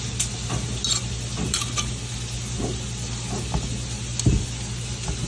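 Fork and knife clicking and scraping against a tray as cooked chicken is cut and pulled apart, with a few soft thuds. A steady low hum lies under it.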